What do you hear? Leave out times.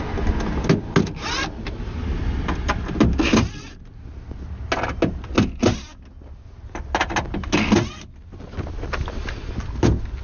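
Cordless drill whirring in short bursts as it backs out the bolts of a hybrid battery pack's metal cover, with clicks and clatter of bolts and tools handled between runs.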